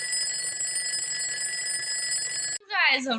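Twin-bell alarm clock ringing continuously, a steady high jangle that cuts off abruptly about two and a half seconds in.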